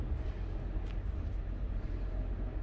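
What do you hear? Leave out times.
Scania K230UB city bus's five-cylinder diesel engine running as the bus drives along, heard from inside the passenger cabin as a steady low rumble mixed with road noise.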